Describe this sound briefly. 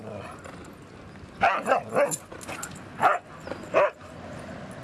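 Siberian huskies vocalising in rough play.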